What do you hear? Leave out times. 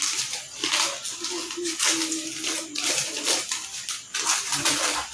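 Scissors cutting a sheet of paper.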